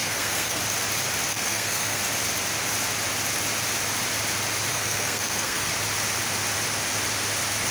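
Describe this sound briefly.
Heavy tropical rain falling steadily on dense vegetation, an even hiss that does not let up.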